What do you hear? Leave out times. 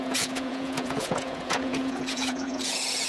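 Cordless drill boring holes through aluminum sheet flanges. The motor whines steadily while the bit squeals as it cuts, in several runs with short stops between holes.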